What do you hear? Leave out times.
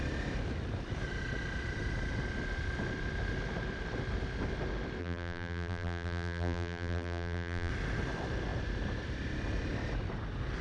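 Honda CRF250L's single-cylinder four-stroke engine running at a steady cruising speed, with heavy wind rush on the microphone.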